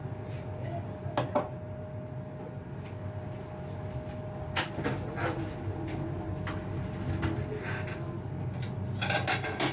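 Kitchen clatter: dishes, pots and utensils knocking and clinking now and then, with a small cluster of knocks near the end, over a steady hum.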